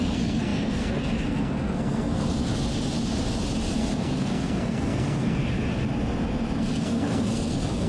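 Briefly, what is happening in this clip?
1906 double-decker electric tram running along its track, a steady rumble and hum heard from its roof.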